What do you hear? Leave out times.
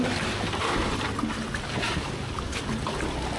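Noise of a crowd of marathon runners at a drink station.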